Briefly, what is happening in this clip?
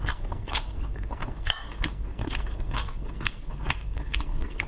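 Close-miked eating sounds: chewing and biting meat off a spicy braised lamb's head, with many sharp clicks of the mouth.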